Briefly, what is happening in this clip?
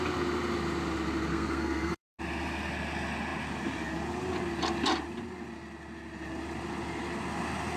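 Halla 130 wheeled excavator's diesel engine running steadily with a constant hum.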